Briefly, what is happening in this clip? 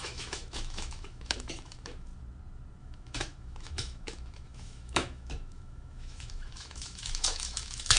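Upper Deck Series 2 hockey card packs being torn open by hand, the wrappers crinkling and crumpling in several bursts with quieter stretches between, as the cards are pulled out and handled.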